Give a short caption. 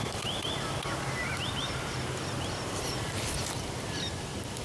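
A bird calling.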